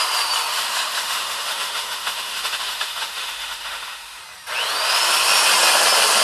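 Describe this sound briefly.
Small handheld chainsaw cutting massaranduba hardwood planks. Its motor whine sags in pitch as the chain bites into the wood and climbs again as it frees.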